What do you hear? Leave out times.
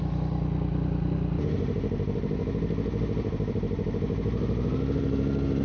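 Yamaha MT-09's three-cylinder engine through a Yoshimura R55 slip-on exhaust, running steadily under the rider.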